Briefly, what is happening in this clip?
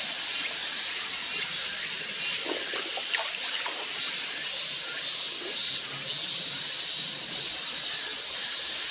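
Mountain stream ambience: a steady high hiss with water trickling over stones.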